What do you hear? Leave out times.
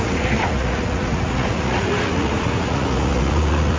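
Diesel engine of a Hino refrigerated box truck pulling up a steep, rough incline, its pitch wavering, growing louder as it comes close and passes.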